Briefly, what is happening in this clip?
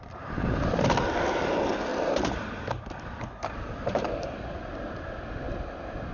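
Skateboard rolling down a ramp and out across concrete.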